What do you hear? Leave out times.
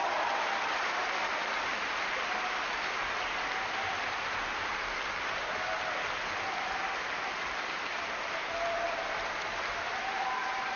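Audience applauding, a dense, even clapping at a steady level.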